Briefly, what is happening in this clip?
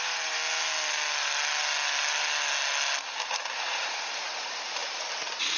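Super stock pulling tractor's engine running hard under load as it drags the weight-transfer sled.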